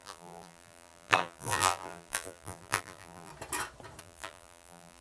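Metal grooming tools clicking and clinking as shears and combs are handled and set down on a grooming table: about half a dozen sharp, irregular clicks.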